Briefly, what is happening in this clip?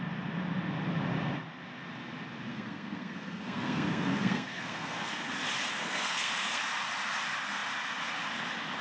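Boeing 757-200 jet engines at take-off thrust.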